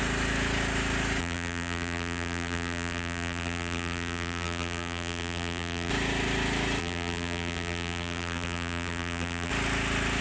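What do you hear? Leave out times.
Toro zero-turn mower's engine running steadily while the sprayer is pressurised.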